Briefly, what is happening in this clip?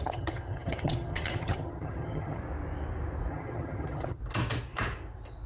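Kitchen handling sounds: a glass jar and bottles knocked down on a counter.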